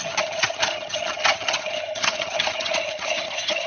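Toy remote-control combat robots' small electric motors whining steadily, with rapid, irregular plastic clacks as their punching arms swing and hit each other.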